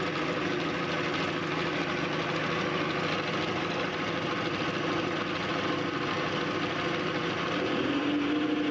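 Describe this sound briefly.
1957 Kiekhaefer Mercury Mark 75 straight-six two-stroke outboard running steadily under way.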